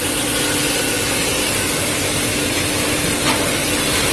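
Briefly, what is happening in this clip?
Automatic kitchen-towel and toilet-roll log cutting line with a band saw cutter, running steadily.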